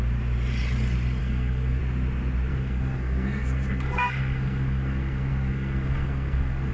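Steady low engine and road hum inside a moving vehicle's cabin, with a short car horn toot about three and a half seconds in.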